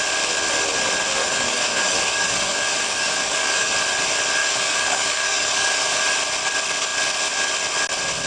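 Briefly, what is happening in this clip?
Gravity-feed air spray gun hissing steadily as it sprays paint, over the steady hum of a running motor.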